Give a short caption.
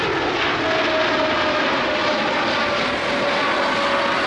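Jet airliner engines at takeoff and climb power as the plane passes: a loud, steady rush with a whine that slowly falls in pitch.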